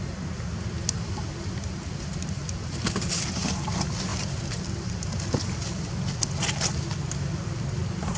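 Outdoor ambience: a steady low wind rumble on the microphone, with scattered light clicks and crackles, a sharp one about a second in and clusters around three and six and a half seconds in.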